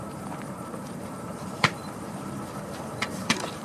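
Distant jet engine noise from the landing Airbus Beluga XL's Rolls-Royce Trent 700 engines, a steady rush, with a sharp click about one and a half seconds in and two more near the end.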